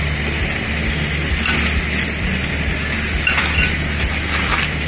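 A gloved hand mixing and kneading wet minced chicken patty mixture in a glass bowl, a soft squishing with a few light clicks.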